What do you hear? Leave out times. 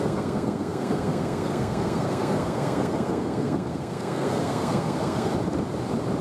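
Storm surf breaking and washing up a sandy beach, with strong wind blowing across the microphone. It is a continuous heavy roar of water and wind that swells and eases slightly from wave to wave.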